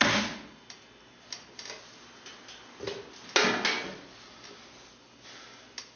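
A series of knocks and thuds on a tabletop as a hand comes down and moves on it: a sharp one just after the start, a few light taps a second or two later, and louder thumps about three and a half and six seconds in.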